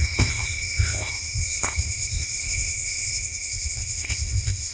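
Night insects, crickets, chirping steadily in a high, fine pulsing drone, over a low rumble, with scattered light clicks and crunches of footsteps on stony ground.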